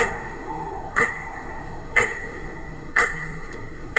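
Countdown clock ticking, one sharp tick a second, five ticks in all.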